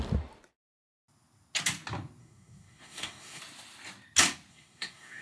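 Street background noise cuts off about half a second in. After a gap, a hotel room door opens and closes in a quiet room, with a few sharp clicks and knocks; the loudest knock comes near the end.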